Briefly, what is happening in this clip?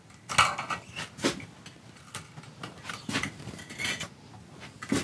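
Steel strings of a Taylor Solidbody electric guitar being slackened and pulled out.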